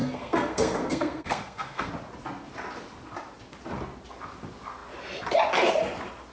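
Scattered light knocks and handling noises, with a short burst of voice about five and a half seconds in.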